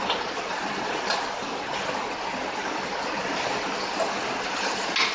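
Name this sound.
circuit board handling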